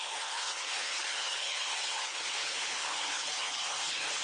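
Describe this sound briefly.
Electric angle grinder with a sanding pad, sanding a wooden machete handle. The motor hums steadily under the rasp of abrasive on wood, dipping briefly a few times as the pressure changes.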